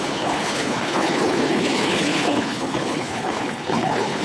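Quad roller skate wheels rolling on a wooden rink floor: a continuous rolling noise with scattered clacks.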